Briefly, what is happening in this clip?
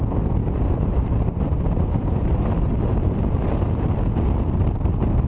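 Wind buffeting the microphone of a camera mounted outside a 2015 VW GTI at track speed, with the car's engine and tyre noise underneath. The noise is steady, loud and heavy in the low end.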